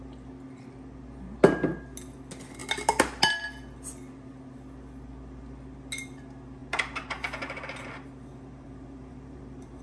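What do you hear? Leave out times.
Kitchenware clinking: utensils knocking against ceramic bowls and steel pots in scattered clinks and clatters.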